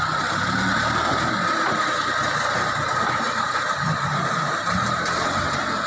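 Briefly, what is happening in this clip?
JCB backhoe loader's diesel engine running, its note rising and falling in surges as the front loader scoops oil palm fruit bunches and lifts them into a bin.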